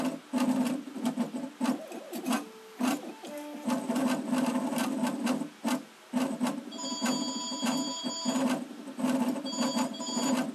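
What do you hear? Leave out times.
Engraving machine running as its diamond tip engraves lettering into a pewter tankard: a steady buzzing hum peppered with small ticks and clicks. It breaks off briefly a few times.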